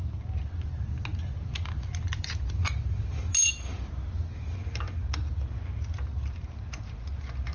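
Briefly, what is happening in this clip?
Small metallic clicks and scrapes as chrome pushrod tube covers on a Harley-Davidson Shovelhead engine are levered down with a screwdriver and slid off by hand.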